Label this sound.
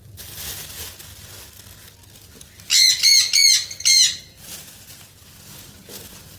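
parrot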